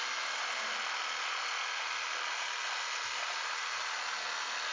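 A small toy steam engine with a steady hiss, as it builds steam or runs.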